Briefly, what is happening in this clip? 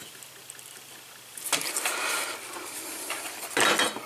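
Hands twisting stripped wire ends together and moving thin cables across a wooden tabletop.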